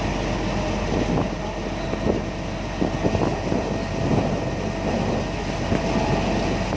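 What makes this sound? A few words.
ferry engine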